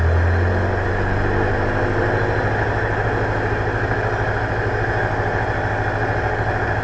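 Diamond DA40's piston engine and propeller running at low power, heard inside the cockpit while the plane lines up for takeoff. The engine swells briefly at the start, then settles to a steady, even run.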